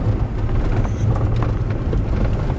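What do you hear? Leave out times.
Four-wheel-drive vehicle heard from inside the cabin while driving on a dirt road: a steady low engine and tyre rumble with a few faint ticks.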